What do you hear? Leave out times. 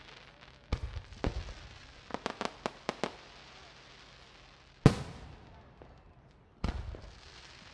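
Aerial fireworks display.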